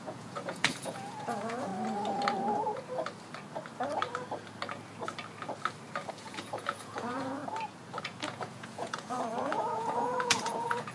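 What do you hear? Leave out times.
Laying hens clucking off and on in short, wavering calls, with scattered sharp clicks.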